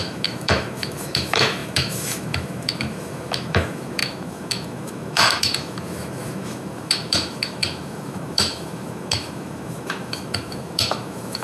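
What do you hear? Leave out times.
Wooden rolling pin rolling dough out on a wooden board: irregular sharp clicks and knocks from the pin and its handles, with soft rubbing in between.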